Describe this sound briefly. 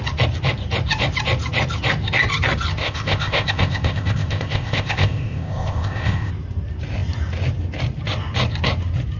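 Razor-blade scraper rasping across an LCD panel's glass in quick back-and-forth strokes, scraping off old polarizer glue residue.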